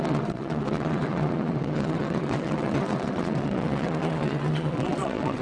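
Steady loud rumble and clatter of a San Francisco cable car in motion, heard from on board, with scattered rattles and a short steady hum about three-quarters of the way through.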